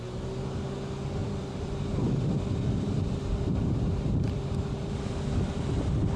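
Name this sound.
car engine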